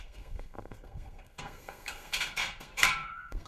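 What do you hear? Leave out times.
Long-arm lever hand riveter setting blind rivets through steel box-section tube: handles pumped with clicking and metal clatter.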